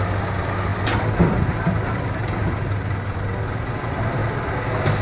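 Hitachi hydraulic excavator's diesel engine running steadily as the machine digs and lifts a bucket of soil, with a sharp knock about a second in.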